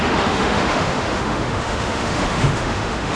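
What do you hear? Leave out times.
River water rushing steadily, an even continuous noise.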